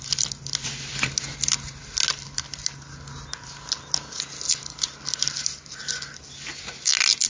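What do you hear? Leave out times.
Plastic film crinkling and rustling in the hands as it is wrapped around a grafted walnut branch, in scattered small crackles.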